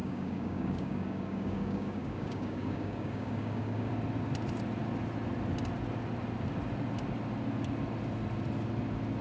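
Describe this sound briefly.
Steady road noise of a car driving at highway speed, heard from inside the cabin: a low engine and tyre drone.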